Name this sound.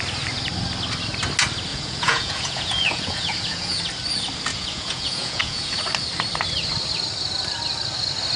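birds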